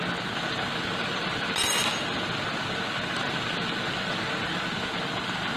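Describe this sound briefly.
Piped dough fingers sizzling steadily in hot oil in a frying pan.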